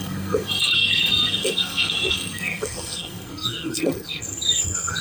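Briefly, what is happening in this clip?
Small birds chirping over and over in short falling chirps, with a couple of brief trills. Under them, soft clicks and wet squelches of rice and curry being mixed by hand on a plate.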